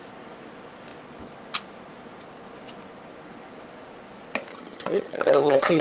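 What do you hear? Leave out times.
Paper cupcake liners crinkling and rustling as they are handled and set into a metal muffin tin.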